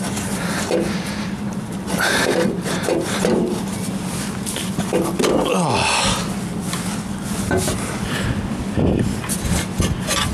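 Rubber exhaust hangers being pried off the steel hanger rods of a 2019 Nissan Kicks's exhaust: scattered rubbing, squeaks and knocks as the muffler shifts, with a falling squeal about five and a half seconds in.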